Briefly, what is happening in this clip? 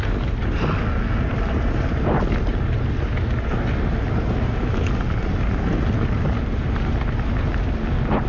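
Wind buffeting the microphone and bicycle tyres rumbling on a dirt trail at about 25–30 km/h, with scattered knocks and rattles from the bike over bumps.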